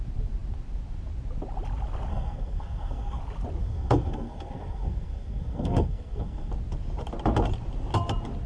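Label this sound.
boat hull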